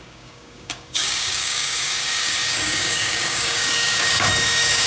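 Cordless Makita drill running steadily for about four seconds as it drives a self-drilling tech screw through the seam of corrugated steel roofing iron, starting about a second in and cutting off suddenly.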